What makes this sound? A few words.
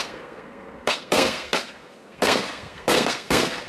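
fireworks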